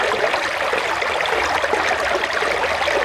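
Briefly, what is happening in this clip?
Shallow stream water running and trickling over rocks.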